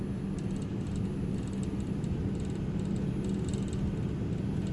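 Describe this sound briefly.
New York City subway 2 train heard from inside the car, running on elevated track.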